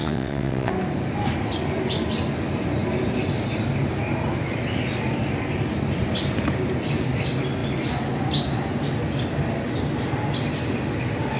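Steady low outdoor rumble with scattered short, high bird chirps.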